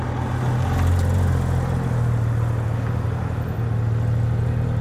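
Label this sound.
car engine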